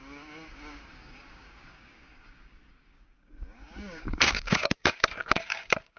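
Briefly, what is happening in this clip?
Dirt bike engines revving and running under throttle, the pitch rising and falling with each twist of the grip, across several short clips.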